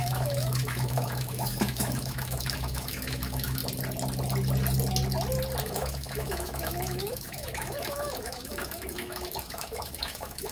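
A steady low hum that stops about two-thirds of the way through, with scattered small clicks from a Stihl chainsaw's guide bar and parts being handled during fitting. Faint wavering voices or calls come in now and then.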